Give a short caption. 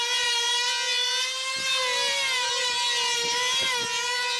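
Two F2D control-line combat model aircraft with 2.5 cc engines screaming at full throttle: a loud, high, steady whine that wavers slightly in pitch as the models circle the pilots.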